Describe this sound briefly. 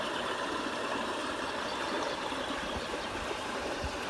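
Steady rush of river water running.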